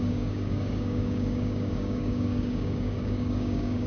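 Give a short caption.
Steady mechanical hum of running kitchen machinery, a constant low drone with a steady mid-pitched tone on top.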